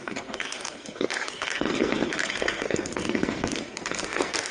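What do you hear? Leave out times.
Consumer fireworks going off: a rapid, irregular run of sharp pops and crackles.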